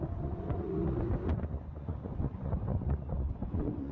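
2016 Ferrari California's twin-turbo V8 heard from the open cabin, its pitch rising under acceleration, easing off for a couple of seconds, then climbing again near the end. Heavy wind buffets the microphone, and there is a sharp click about one and a half seconds in.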